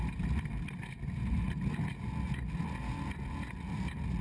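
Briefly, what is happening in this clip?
Desert race truck running at speed on a gravel road, heard from an onboard camera: steady, loud engine and drivetrain noise over a heavy rumble of tyres on gravel.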